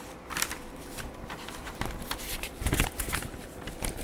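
Irregular rustling and soft clicks of handling noise, over a faint steady hum.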